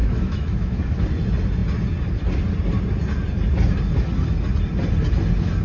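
Freight train of loaded log flatcars rolling by, a steady low rumble with occasional light clicks from the wheels, heard from inside a car.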